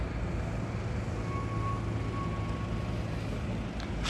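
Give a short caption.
Steady low hum of a vehicle engine running, over general city street noise.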